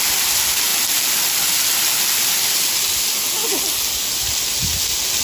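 Waterfall pouring steadily onto rock and into a plunge pool, heard from right beside the falling water.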